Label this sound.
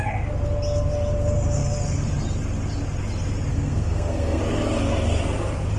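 rooster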